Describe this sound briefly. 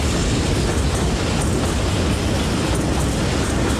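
Freight train of tank wagons and tarpaulin-covered wagons passing at a steady speed: its wheels rumble steadily on the rails, with occasional faint clicks.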